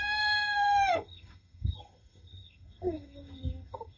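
A rooster crowing, its long held final note ending about a second in. Faint high chirps and a short lower call follow.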